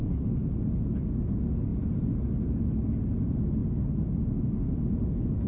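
Steady low rumble of an Airbus A330-200 in flight, engine and airflow noise heard from inside the passenger cabin.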